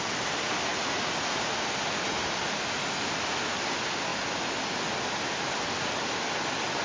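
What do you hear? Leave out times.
Waterfall plunging into a pool: a loud, steady rush of falling water.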